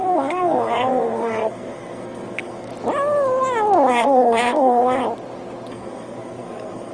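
Domestic cat yowling twice, in long drawn-out calls that waver up and down in pitch. The first lasts under two seconds and the second, about three seconds in, is longer.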